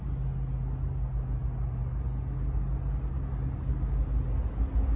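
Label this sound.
diesel locomotive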